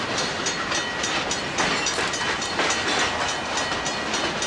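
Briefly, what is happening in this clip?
Freight cars rolling past at track side: steady wheel clatter with many sharp clicks as the wheels cross rail joints and switches, and a thin high-pitched wheel squeal held through most of it.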